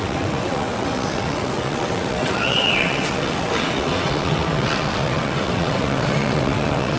EuroAirport Basel-Mulhouse-Freiburg - observation deck
(binaural) ambience on the observation deck at the airport.